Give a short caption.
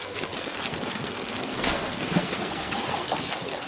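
River water splashing and churning as a crowd of Nile crocodiles thrash together.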